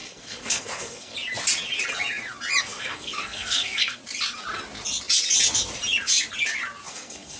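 Several cockatiels chirping and calling in quick succession, a dense run of short chirps.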